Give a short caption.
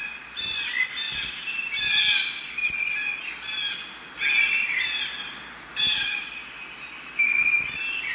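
Several wild birds chirping and calling over one another in quick, overlapping phrases.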